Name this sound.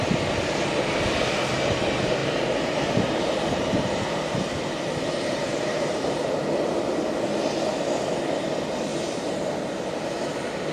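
jet engine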